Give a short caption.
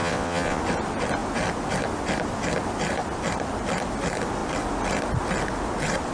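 North American beaver gnawing into a tree trunk with its incisors.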